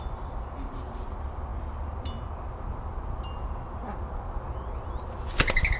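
Adult mourning dove flushing off the nest with a sudden clap of wings about three-quarters of the way in, followed by a second of pulsing, ringing wing whistle. Before that, a few faint short bird chirps sound over a steady low rumble.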